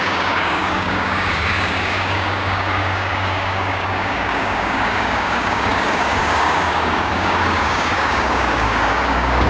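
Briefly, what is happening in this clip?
Car driving along.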